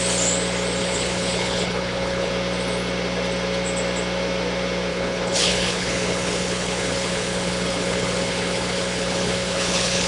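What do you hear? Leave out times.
Hot air rework station blowing steadily: an even rush of air over a constant hum, as solder paste is reflowed.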